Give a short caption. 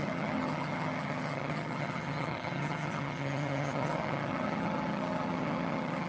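Felt-tip marker writing on a whiteboard, faint, with a few light taps, over a steady background hum.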